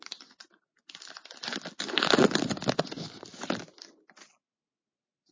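Foil booster pack wrapper crinkling and being torn open, the rustle growing louder about a second in and stopping shortly before the end.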